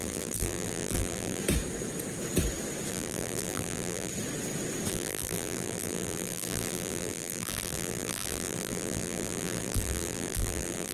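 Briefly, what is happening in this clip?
Machete strokes chopping through undergrowth and into the ground.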